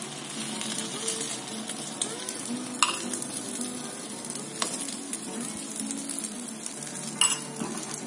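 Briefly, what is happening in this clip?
Egg batter sizzling as it is poured into hot oil in a square omelette pan, while a steel spoon scrapes it out of a glass bowl. Three sharp clinks of the spoon against the bowl.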